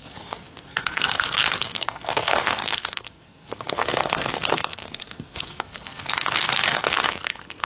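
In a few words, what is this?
slime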